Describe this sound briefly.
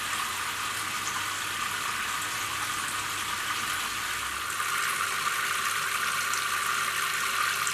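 Water of the Buddha Falls water feature falling in a thin curtain of streams down the carved Buddha face into its basin, a steady splashing trickle.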